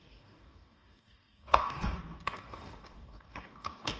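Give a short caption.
Hard plastic parts of a toy RC tractor being handled and pulled apart.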